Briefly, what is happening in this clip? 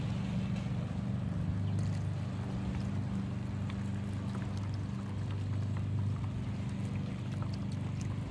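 Chicken broth poured in a stream from a carton into a cast iron dutch oven of hot chicken and vegetables, with small pops and crackles from the pot. Underneath is the steady low hum of a propane camp-stove burner.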